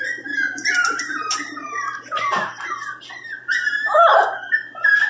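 Miniature pinscher whining and whimpering in soft, high, wavering bursts, with a louder whine about four seconds in and a loud cry starting at the very end.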